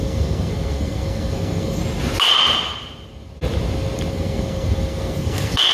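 Baseball bat hitting a tossed ball twice, each contact a sharp ping with a short ring, about three and a half seconds apart. A steady low rumble lies underneath.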